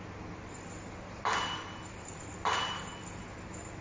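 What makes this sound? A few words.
clicks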